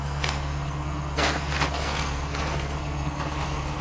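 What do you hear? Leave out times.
Engine idling steadily.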